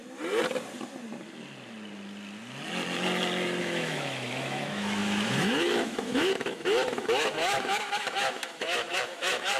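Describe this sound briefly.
Lamborghini Aventador's V12 with a sports exhaust being revved over and over, the exhaust crackling and popping rapidly.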